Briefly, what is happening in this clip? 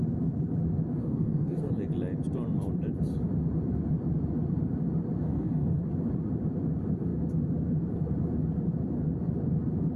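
Steady drone of an airliner's jet engines and rushing airflow heard from inside the passenger cabin in flight.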